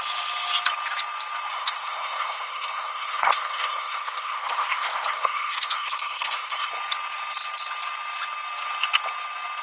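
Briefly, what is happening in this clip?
Water in an above-ground pool being splashed and stirred: quick scattered splashes and clicks over a steady high hum.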